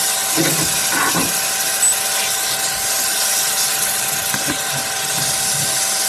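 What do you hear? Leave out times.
Ground meat sizzling in a nonstick frying pan.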